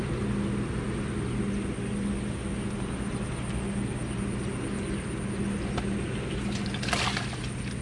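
A steady low engine drone with a slight regular pulse, and a brief rustle about six and a half seconds in.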